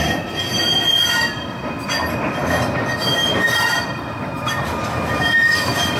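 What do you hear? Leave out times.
Alstom Citadis Dualis tram-train's steel wheels squealing loudly on the rails as it comes in.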